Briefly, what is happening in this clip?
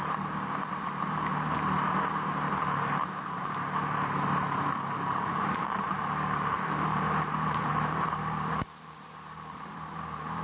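An off-road vehicle's engine running under way on a rough dirt track, its note rising and falling with the throttle.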